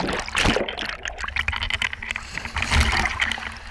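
Swimming-pool water splashing and gurgling right at the microphone, loud and irregular.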